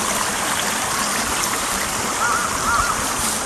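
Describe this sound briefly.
Waterfowl calling in short, repeated honking notes.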